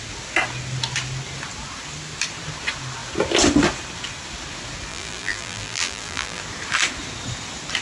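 Scattered light taps and clicks of kittens playing with toys on a wooden floor and mat, with a louder knock and rustle about three seconds in.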